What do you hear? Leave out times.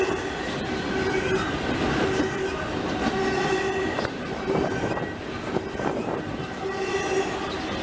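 Norfolk Southern double-stack intermodal container train passing close by at speed: a steady roar of railcars rolling over the rails.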